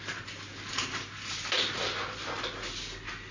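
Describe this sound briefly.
Gift wrapping paper and gift labels being handled.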